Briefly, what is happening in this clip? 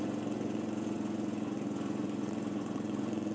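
Suzuki Thunder 125's air-cooled single-cylinder four-stroke engine, bored up with a 62 mm Satria FU piston, idling steadily.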